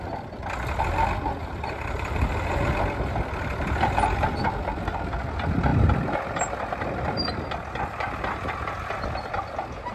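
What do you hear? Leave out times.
David Brown 50TD crawler tractor's six-cylinder diesel engine running as it drives over grass.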